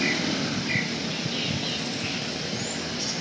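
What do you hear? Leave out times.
Rural daytime ambience of birds and insects calling.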